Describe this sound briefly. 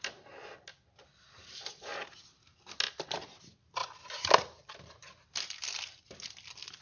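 Thin clear plastic accessory bags crinkling as they are handled and opened, along with the rustle of a microphone cable being handled. The crinkles come in irregular bursts.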